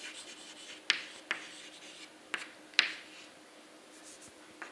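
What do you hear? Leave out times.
Chalk writing on a chalkboard: a run of sharp taps and short scratchy strokes as words are chalked.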